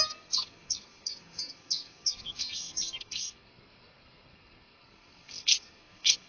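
A small songbird singing a run of repeated high, downward-slurred notes, about three a second, for about three seconds. A few short, sharp high calls follow near the end.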